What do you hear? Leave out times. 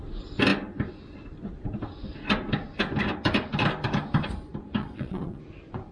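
Clicks and knocks of a plastic hose quick-connect fitting with a brass collar being handled and fitted onto the water inlet of a portable tankless water heater.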